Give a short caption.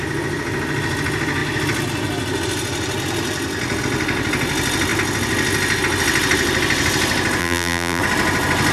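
Small Diema narrow-gauge diesel locomotive engine running, growing louder as it approaches.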